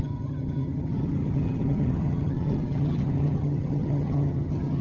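Steady low engine and road drone heard from inside a moving vehicle's cabin.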